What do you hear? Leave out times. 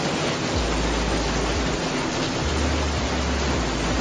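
Heavy monsoon downpour: a loud, steady hiss of rain.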